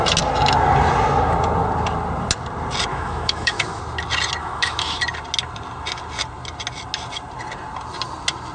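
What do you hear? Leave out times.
A screwdriver and pry bar click, scrape and rattle against the spring retainer of an NV4500 shifter stub as the spring is forced down and the retainer is twisted. The clicks come irregularly.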